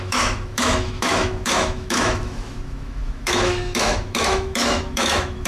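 Hammer blows on steel tabs, folding them under the back of a 2x6 steel-tube rocker panel. There are about two blows a second, each ringing briefly, with a pause of about a second midway.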